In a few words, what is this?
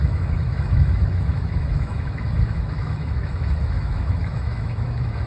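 engine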